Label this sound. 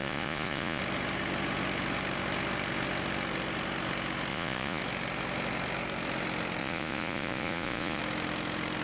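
thresher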